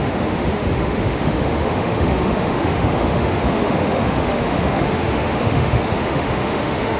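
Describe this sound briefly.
Ocean surf: waves breaking in a steady, continuous wash with no distinct single crashes.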